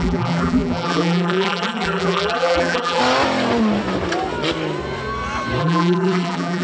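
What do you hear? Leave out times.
Off-road 4x4's engine revving hard in repeated bursts: two short blips.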